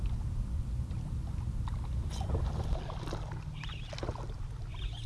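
Open-water ambience from a kayak: a steady low wind rumble on the kayak-mounted action camera's microphone, with faint water sounds and a couple of light clicks as the angler fly-casts from the standing position.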